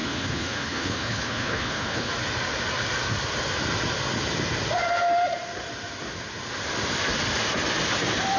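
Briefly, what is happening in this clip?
Steam locomotive running slowly past, blowing its whistle.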